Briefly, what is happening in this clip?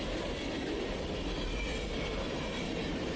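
Freight train cars rolling past close by: steady, loud rumble of steel wheels on the rails, with short faint squeals now and then.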